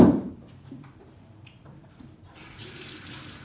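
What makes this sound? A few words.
water tap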